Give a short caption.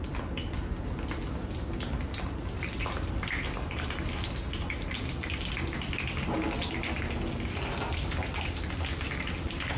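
Breadcrumb-coated chicken noodle cutlets shallow-frying in oil at medium heat in a frying pan.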